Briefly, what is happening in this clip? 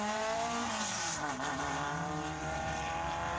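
Small race cars' engines revving hard at a hillclimb start line and accelerating away, in three clips cut one after another; in each the engine pitch climbs and falls several times with the revs and gear changes.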